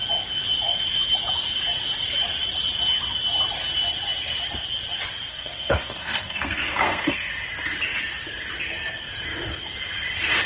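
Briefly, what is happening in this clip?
Rainforest insect chorus: several steady, high-pitched drones at once.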